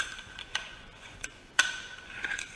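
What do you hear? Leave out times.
Fingerboard rolling on wooden ramps and a wooden desk: the wheels give a steady rasp, broken by about half a dozen sharp clacks of the deck and trucks landing.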